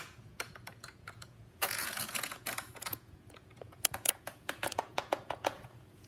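Hard plastic toy playset parts being handled: two bursts of scraping and rattling, then a quick run of sharp plastic clicks and clacks in the second half.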